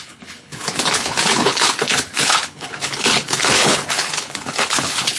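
Cardboard moving box being handled and its packing tape torn open: a run of irregular scraping, crinkling and ripping noises, loudest about three and a half seconds in.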